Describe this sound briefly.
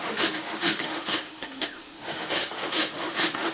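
Manual pull-cord vegetable chopper being worked.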